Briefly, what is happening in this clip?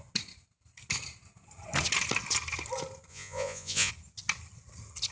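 Kick scooter rolling on a concrete driveway.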